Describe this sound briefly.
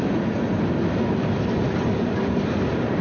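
Freight train of tank cars rolling past, steel wheels clicking over the rail joints with a light wheel squeal.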